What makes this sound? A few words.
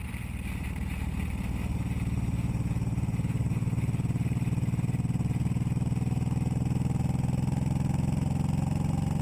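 motorcycle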